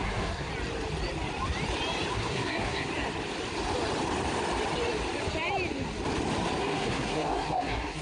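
Small waves washing onto a sandy beach, mixed with the scattered voices and calls of many bathers in the shallows.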